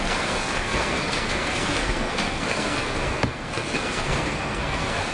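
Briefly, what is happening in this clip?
Whitewater rushing and splashing around a kayak as it is paddled through a river rapid, a steady, unbroken wash of water noise.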